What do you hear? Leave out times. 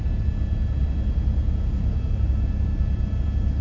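Helicopter cabin noise in flight: a loud, steady low drone of rotor and engine, with thin steady high whines above it, heard from inside the cabin.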